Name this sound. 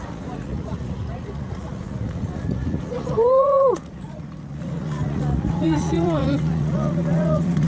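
race car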